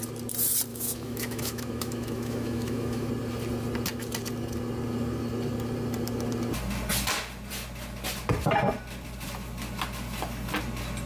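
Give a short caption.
Scattered knocks and clinks of wooden boards and hand tools being handled and set down on a workbench, over a steady low hum.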